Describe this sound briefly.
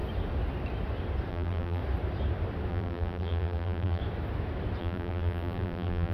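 Outdoor ambience: small birds chirping repeatedly in the background over a steady low rumble.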